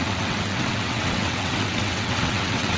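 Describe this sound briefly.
Steady hiss of rain.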